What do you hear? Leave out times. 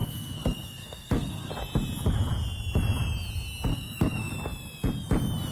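Fireworks going off.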